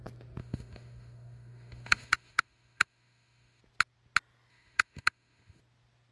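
About eight sharp, short clicks in quick groups, starting about two seconds in: taps on a phone touchscreen while picking a colour and drawing. A steady low hum and background hiss are heard before the clicks begin.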